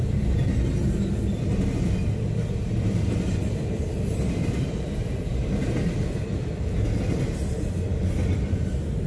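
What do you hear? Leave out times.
Double-stack intermodal container cars of a Norfolk Southern freight train rolling past close by: a steady, deep rumble of steel wheels on rail.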